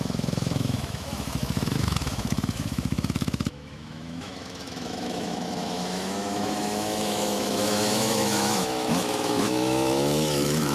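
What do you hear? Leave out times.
Enduro dirt-bike engines revving hard on a trail, the pitch rising and falling with the throttle in repeated surges. Several separate passes are cut together, so the sound changes abruptly a few times.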